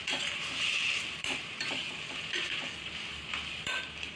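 Spiced potato-and-pea stuffing sizzling in oil in a stainless steel kadhai while it is stirred with a steel spoon, the spoon clicking sharply against the pot several times.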